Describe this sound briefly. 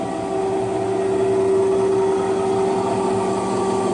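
Tilt drive of a Pandjiris Model 30-6 welding positioner running.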